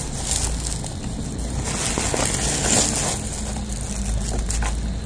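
Plastic bubble wrap crinkling in irregular bursts as hands unwrap a bottle from it.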